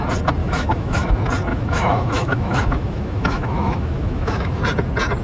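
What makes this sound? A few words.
hands handling plastic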